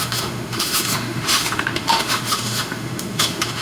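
Light clicks and rubbing of a hard plastic toy pickup body being handled and turned in the hands, with a faint steady hum beneath.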